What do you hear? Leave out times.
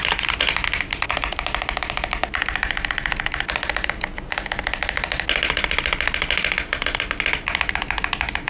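Typing sound test on a Tofu60 v1 60% mechanical keyboard with WS Brown tactile switches, an aluminium plate in a tray mount, tape mod, case foam and ePBT PBT keycaps.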